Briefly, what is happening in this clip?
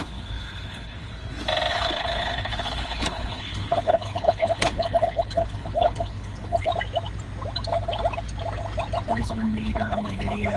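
Battery-powered Halloween decorative book boxes playing short recorded spooky sound clips from their built-in speakers, one after another as their buttons are pressed. The first clip is a high wavering tone, and a few sharp clicks come between the clips.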